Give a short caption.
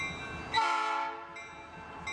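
BNSF freight train's diesel locomotives sounding the horn at a road level crossing.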